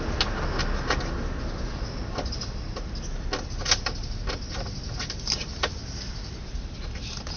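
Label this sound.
pipe handling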